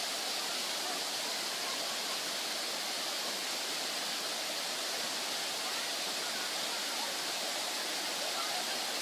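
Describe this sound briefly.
Steady rush of a waterfall pouring over rocks, an even wash of water noise that does not let up, with faint voices of people heard under it now and then.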